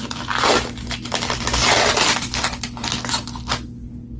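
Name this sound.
card pack wrapper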